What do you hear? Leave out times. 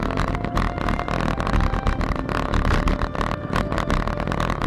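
Steady rush of wind buffeting the microphone of a camera mounted on a moving bicycle, with frequent small rattles and knocks from the bike and mount over the path surface.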